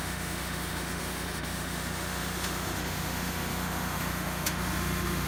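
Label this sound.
generator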